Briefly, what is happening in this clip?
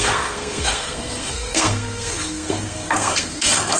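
A slotted steel spatula scrapes and taps against a pan, stirring chopped vegetables and spice powders as they sauté over a low flame with a light sizzle.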